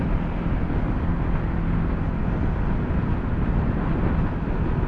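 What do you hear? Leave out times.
Steady wind rushing over the microphone, with the low, even hum of a motor scooter's engine cruising at a constant speed.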